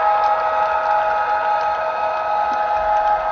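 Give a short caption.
Sound-equipped model of an E464 electric locomotive playing its traction-motor whine: several steady high tones held together, one of them dropping out briefly late on. Faint light clicks of the model's wheels on the track sound beneath it.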